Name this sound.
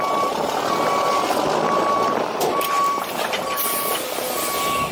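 backup alarm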